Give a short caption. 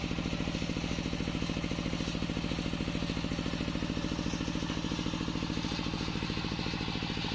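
Engine-driven sawmill circular saw, its large belt-driven blade ripping waru (sea hibiscus) boards. The cutting noise swells and fades over several passes on top of the steady running of the engine.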